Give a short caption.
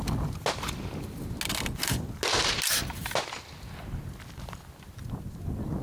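Harrington & Richardson M16A1 5.56 mm rifle firing. A few scattered shots come first.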